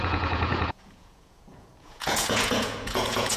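Airsoft gun firing a full-auto burst of about a second, a rapid even stream of shots that cuts off abruptly. After a short gap, a clattering run of sharp clicks and knocks.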